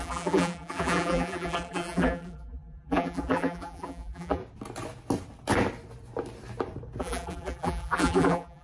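Cardboard packaging rustling and scraping as inserts are pulled out of a box, followed by a series of sharp knocks and taps.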